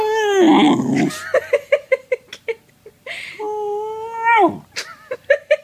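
Australian Shepherd–Blue Heeler–Labrador cross puppy vocalising in play. A long whining growl falls in pitch over the first second, then comes a quick run of short yips, then a steady held whine of about a second that drops away at the end, followed by a few more short yips.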